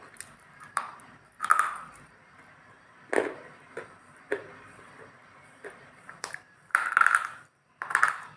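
Close-miked chewing of raw salad vegetables and fruit: short, irregular crunches and wet mouth smacks about once a second, loudest in a cluster about six and a half seconds in.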